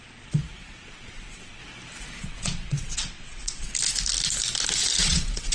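Foil wrapper of an Upper Deck hockey card pack being handled and torn open, crinkling and crackling. Faint at first, it builds from about two seconds in and is loudest and densest in the last two seconds.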